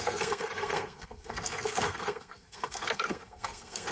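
A gloved hand rummaging among charred sticks in a hole in a clay wall, with irregular scraping, rustling and small clicks as the pieces shift.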